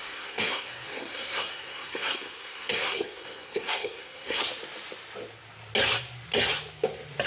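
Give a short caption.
Metal spatula scraping and knocking against an aluminium wok as instant noodles are tossed and stir-fried, with a light sizzle of the frying underneath.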